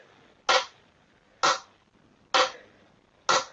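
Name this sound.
metronome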